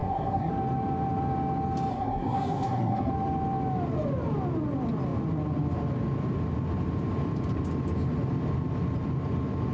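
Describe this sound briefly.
Airbus A350-900 cabin noise in flight: the steady roar of air and engines heard from inside the cabin.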